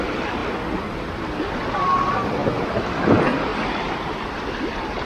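Small waves lapping and washing up onto a sandy shore, with a louder wash of a wave about three seconds in.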